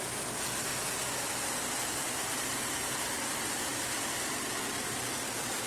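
Heavy rain falling steadily, with a truck's engine running low beneath it.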